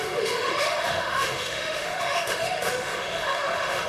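Basketball being dribbled on a hardwood court over the steady murmur of an indoor arena crowd.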